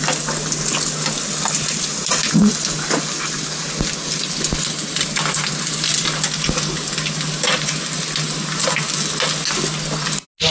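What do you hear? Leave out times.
Food sizzling in a frying pan over campfire coals, with scattered sharp pops and spits.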